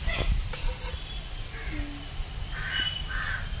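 A bird calling outdoors: a quick run of about four repeated calls in the last second and a half, over a low steady rumble.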